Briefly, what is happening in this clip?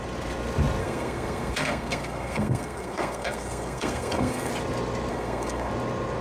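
Metal tongs clinking and scraping against the hot pan of an air fryer oven as seared steaks are turned over: a few sharp metal clinks.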